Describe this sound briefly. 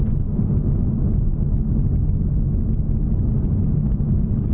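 Car engine and road noise inside the cabin of a Volvo V60 Polestar accelerating to 55 mph.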